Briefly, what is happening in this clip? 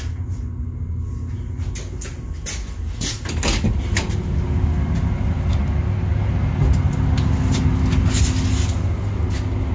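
Steady low mechanical hum with a few faint steady tones.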